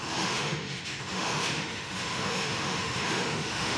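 Loud, steady machinery noise: a low hum under a strong hiss, starting abruptly at a cut.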